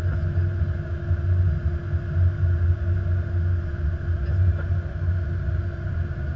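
Steady low rumble and hum on the flight deck of an Airbus A330-200 as the airliner taxis and turns on the runway.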